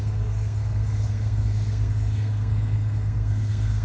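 Cummins diesel engine of a school bus running steadily with an even low hum, parked during a forced DPF regeneration.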